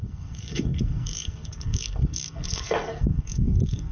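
Hand ratchet wrenches clicking on bolts around a metal gear housing, with metal tool clinks and knocks that grow busier towards the end.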